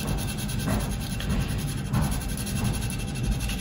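Thin sanding stick rubbing slowly over filler on a plastic model kit's fuselage: a few faint, light scratching strokes as the filler is smoothed down.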